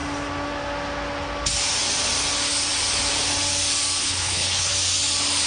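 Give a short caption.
Sagola 3300 GTO paint spray gun at 24 PSI laying down base coat: a loud, steady air hiss that drops out briefly a few times between passes.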